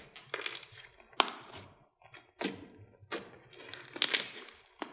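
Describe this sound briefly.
Hands kneading, pressing and stretching a mass of glossy slime mixed with foam beads: irregular bursts of sticky crackling with sharp clicking pops, about a dozen squeezes with short gaps between them.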